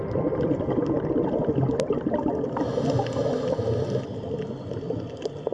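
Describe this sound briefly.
Underwater ambience on a coral reef: a low, crackling, gurgling water noise with two sharp clicks.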